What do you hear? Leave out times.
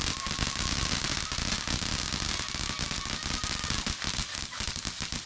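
Consumer ground fountain firework spraying sparks with a dense, rapid crackling.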